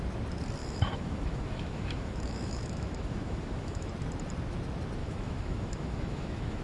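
Spinning reel being cranked, its gears whirring in short spells over a steady low rumble of wind on the microphone, with a single sharp knock about half a second in.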